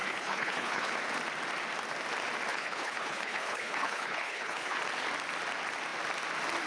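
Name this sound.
audience applause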